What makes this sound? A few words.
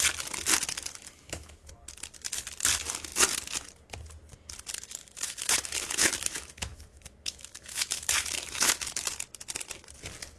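cellophane wrapper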